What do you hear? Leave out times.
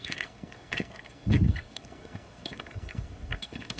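Plastic parts of a Transformers Optimus Prime action figure clicking and rattling as its joints and pegs are moved by hand during transformation.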